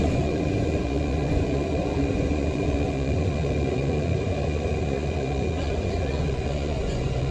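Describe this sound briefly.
City transit bus's diesel engine and road noise heard from inside the passenger cabin while the bus is under way: a steady low drone.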